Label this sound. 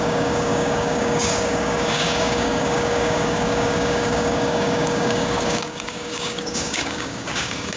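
machine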